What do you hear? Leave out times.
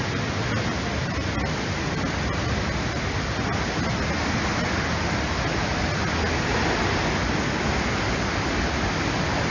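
Tall waterfall plunging into a pool.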